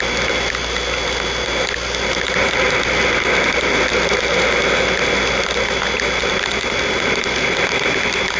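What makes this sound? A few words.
wind and spray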